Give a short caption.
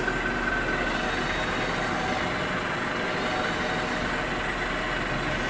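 Deckel FP 5NC CNC milling and drilling machine powered up and running, a steady mechanical hum with faint whining tones.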